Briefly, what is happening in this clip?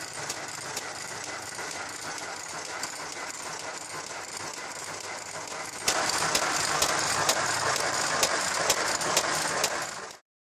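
Electric keropok slicing machine running, its blade cutting blocks of dried keropok dough with a steady rattling noise and frequent sharp clicks.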